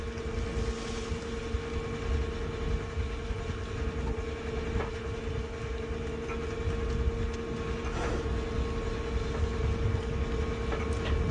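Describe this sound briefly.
Farm seeding rig running steadily: a constant hum over a low rumble, with a few faint ticks.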